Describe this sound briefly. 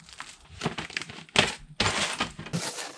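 Plastic bags and wrapping crinkling and rustling while a new brushcutter is unpacked, with knocks and clatter of parts being handled and set down on a wooden workbench.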